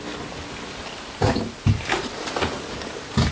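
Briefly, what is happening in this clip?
A handful of sharp, irregular knocks and clicks in a quiet small room.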